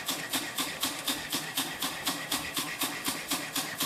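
CNC compression spring coiling machine (YHM CF-320) running at production speed, winding 1.2 mm wire: a fast, even clacking of about four strokes a second over the machine's running noise, one stroke per spring at its rate of 250 springs a minute.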